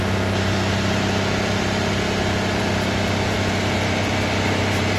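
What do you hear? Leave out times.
Diesel engines of a Loram SBC-35 shoulder ballast cleaner running as the rail maintenance machine creeps past: a steady low drone that grows a little louder as it draws nearer.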